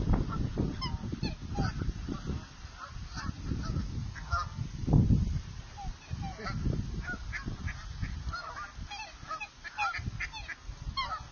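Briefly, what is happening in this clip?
A flock of Canada geese honking, many short overlapping calls through the whole stretch.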